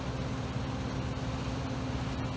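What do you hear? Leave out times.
Claas Lexion 750 combine harvester running steadily as it cuts a standing cereal crop, a loud, even hum with a constant low tone.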